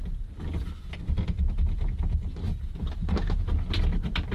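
Fiat Ducato interior rear-view mirror being pressed and twisted onto its windscreen mount: irregular small clicks and creaks of a tight fit, with a couple of sharper clicks near the end.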